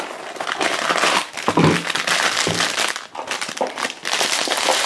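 A cardboard blind box being opened, then a foil blind bag crinkling loudly as it is handled and pulled open.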